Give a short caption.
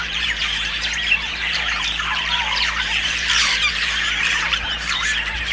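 A dense chorus of birds calling without a break: many overlapping squawks and chirps, with a few higher chirps now and then.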